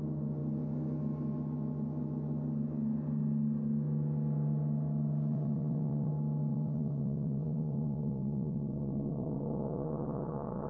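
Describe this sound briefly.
Three large hanging gongs played together in a continuous, sustained wash.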